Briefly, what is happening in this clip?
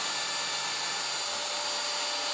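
A DIY desktop CNC router V-carving lettering: the spindle motor runs with a steady whine made of several high tones, while short shifting tones from the stepper motors come and go as the bit moves through the cut.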